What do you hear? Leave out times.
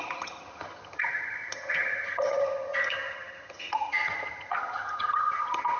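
Water drops falling from a tap into a full water jar: about a dozen single plinks at uneven intervals, each a short ringing note at a different pitch.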